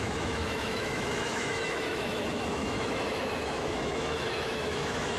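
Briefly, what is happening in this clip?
Double-stack intermodal well cars rolling past: a steady clatter of steel wheels on rail, with a steady ringing tone and faint wavering wheel squeals.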